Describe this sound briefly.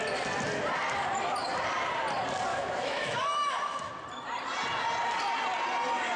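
Basketball being dribbled on a hardwood gym floor, with many short squeaks from sneakers and a steady mix of player and spectator voices, all echoing in a large gymnasium.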